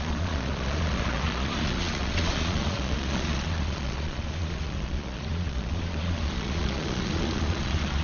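Small sea waves washing against a sloping concrete seawall, with a hissing surge about one and a half seconds in and another near the end, over a steady low rumble of wind on the microphone.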